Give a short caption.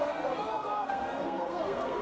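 Dense crowd chatter: many people talking at once in a jostling throng, voices overlapping into a steady din with no single speaker standing out.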